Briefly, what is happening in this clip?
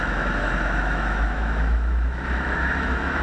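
Go-kart engine running steadily at speed, heard from on board the kart, with a low rumble under a constant noisy drone.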